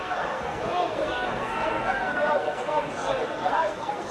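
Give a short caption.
Distant voices of players and spectators at a football ground, a low murmur of chatter.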